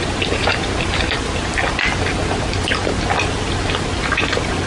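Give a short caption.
Close-miked mouth sounds of chewing animal-style fries: soft wet smacks and small clicks.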